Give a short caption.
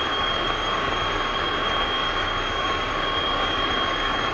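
Steady in-flight aircraft cabin noise: an even rushing sound of engine and airflow with a thin, steady high whine running through it.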